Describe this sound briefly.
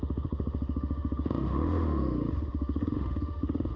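Off-road vehicle engine running steadily while riding a rough trail.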